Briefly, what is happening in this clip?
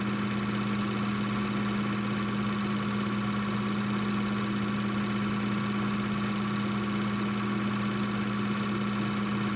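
16mm film projector running: a steady mechanical whir with a constant hum that never changes in pitch or level.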